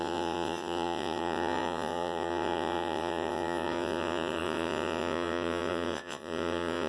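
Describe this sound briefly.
Air compressor running with a steady drone, while a Bostitch pneumatic nailer fires nails into cedar slats.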